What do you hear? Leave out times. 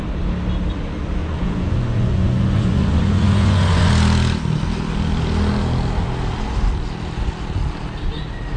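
Road traffic heard from a moving bike: a steady rumble of wind and road noise, with vehicles passing several times.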